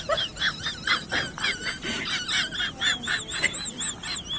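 Small birds chirping rapidly, short high notes repeating several times a second, some wavering up and down in pitch.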